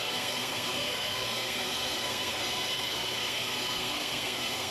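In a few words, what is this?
blender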